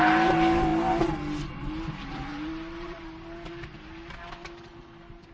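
Drift car's turbocharged 2JZ-GTE straight-six held at high revs, its pitch wavering, with tyres squealing as the car slides on gravel. The sound fades out steadily to silence near the end.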